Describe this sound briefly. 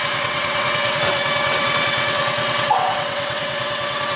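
CNC router spindle, a trim-router motor, running at a steady high whine while its bit cuts an outline into a sheet.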